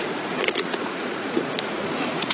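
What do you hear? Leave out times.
Small high-gradient stream rushing steadily.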